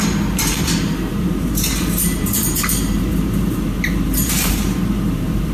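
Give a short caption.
Eastern rosella clambering down the wire cage bars, its claws and beak scratching and clicking against the metal wire in quick clusters.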